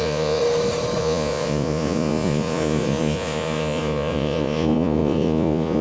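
Boat motor running steadily with an even drone. A rushing noise gets louder about four and a half seconds in.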